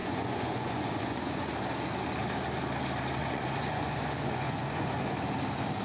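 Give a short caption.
Farm machinery running steadily during a maize harvest.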